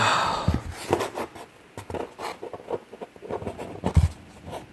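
Handling noise as a cardboard box of trading cards is brought out: a rustling swish at the start, then scattered light knocks and taps, and a thump about four seconds in.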